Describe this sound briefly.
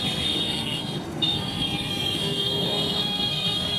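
A group of vintage Vespa scooters' two-stroke engines running as the scooters ride slowly past close by, with a steady high-pitched whine over the rough engine noise.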